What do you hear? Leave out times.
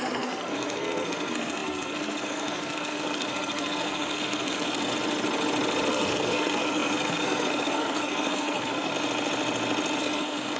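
Metal lathe running steadily while a single-point cutting tool bores the inside of a heavy truck wheel hub, the machine's hum mixed with the rough noise of the cut.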